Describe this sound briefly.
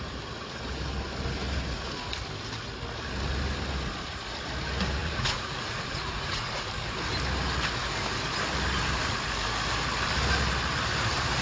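Engine of a 4x4-converted Ford ambulance van running as the truck drives slowly through a shallow muddy crossing, growing louder as it comes close and easing off as it passes.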